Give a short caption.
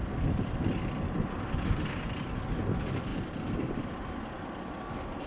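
Jet airliner engines running steadily with a faint high whine, while gusts of wind buffet the microphone several times.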